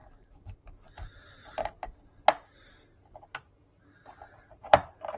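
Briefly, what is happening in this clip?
Small screwdriver clicking and scraping against a screw and the plastic base of a laptop, with scattered taps and knocks as the case is handled.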